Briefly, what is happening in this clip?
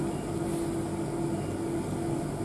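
A few light clicks and rubs from a cardboard radio box being turned over in the hands, over a steady hum.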